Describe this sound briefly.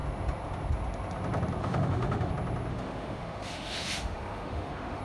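Syil X5 CNC mill's spindle head jogging down along the Z axis under handwheel (MPG) control.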